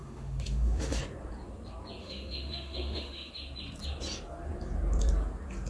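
Close-miked eating by hand: rice squished and gathered on a plate, then mouthfuls taken and chewed, with low thuds and short wet clicks. A run of about a dozen rapid high chirps, about five a second, sounds in the background near the middle.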